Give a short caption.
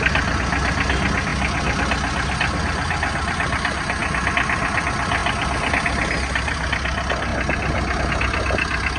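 Tata Ace mini tipper truck's engine idling steadily with a fast, even clatter. A few sharp clicks are scattered through it.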